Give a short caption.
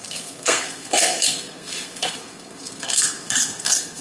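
A fork clinking and scraping against a stainless steel mixing bowl as a thick mixture of flaked salmon, egg and flour is stirred and mashed together. The clicks come irregularly, in quick runs with short pauses between them.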